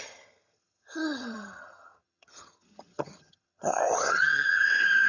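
A person's voice giving a loud, high-pitched scream held steady for nearly two seconds before cutting off abruptly, voicing a plush puppet. Earlier come a short falling groan and a sharp knock.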